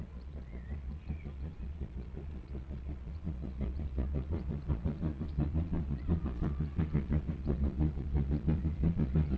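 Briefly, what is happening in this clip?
Steam locomotive hauling a passenger train, working under steam with a rapid, even run of exhaust beats over the rumble of the wheels. It grows steadily louder as it approaches.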